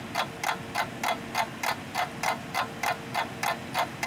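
Steady, evenly spaced mechanical ticking, about three ticks a second, over a faint steady hum.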